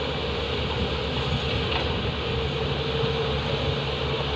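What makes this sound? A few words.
excavator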